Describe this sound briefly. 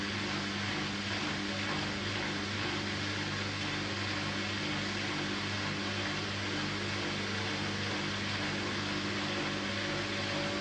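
Siemens Siwamat IQ 716 front-loading washing machine running with its drum turning: a steady motor hum with several low tones over an even whir.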